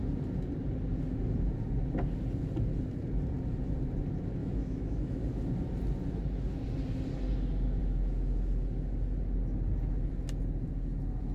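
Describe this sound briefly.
Car cabin noise while driving on wet roads: a steady low rumble of engine and tyres heard from inside the car.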